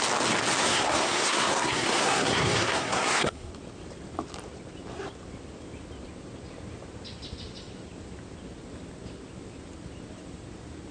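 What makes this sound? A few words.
rain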